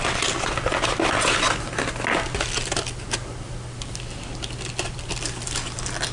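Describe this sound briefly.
Cardboard and plastic blister packaging of an SD card being pried and torn open by hand: crinkling with sharp cracks.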